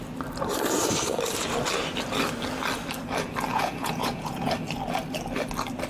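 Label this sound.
chewing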